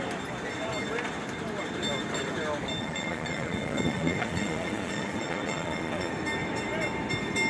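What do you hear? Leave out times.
Generators on a row of parked satellite broadcast vans running.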